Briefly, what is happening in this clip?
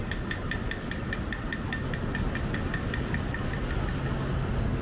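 Street and promenade ambience during a walk beside a road: a steady low rumble of traffic and wind on the microphone, with passersby's voices.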